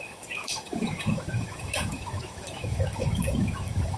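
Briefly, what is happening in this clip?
Rain falling, with scattered sharp drips.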